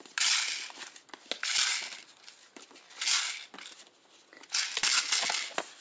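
Paper rustling as a stiff paper card and folded paper are handled and opened, in about four short crinkly bursts.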